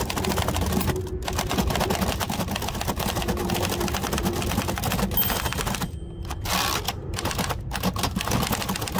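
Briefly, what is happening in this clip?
1925 Remington Model 2 portable typewriter being typed on, its typebars clacking against the platen in quick irregular runs.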